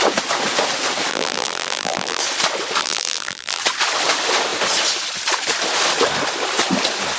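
Hands beating and splashing water hard and fast in a shallow river: a dense, continuous spatter of slaps and spray, with a brief lull about halfway.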